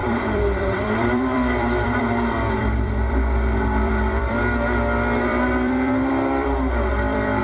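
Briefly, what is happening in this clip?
A race car's engine heard from inside the cabin under race driving.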